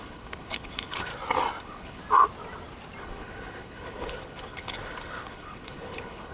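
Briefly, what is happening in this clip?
A climber breathing while climbing, with scattered light clinks of carabiners and cams on the harness.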